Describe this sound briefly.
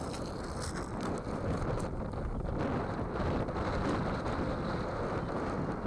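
Wind buffeting the microphone: a loud, steady rushing rumble with no calls or voices standing out.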